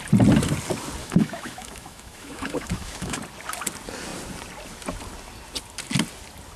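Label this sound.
boat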